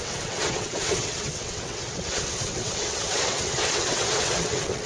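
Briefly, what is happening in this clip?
Sea waves washing onto a beach, with wind blowing across the microphone.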